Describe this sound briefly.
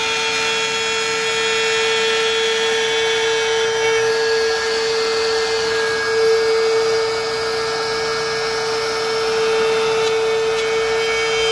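DeWalt plunge router running with a steady high whine while its bit cuts parallel grooves into a hardwood board.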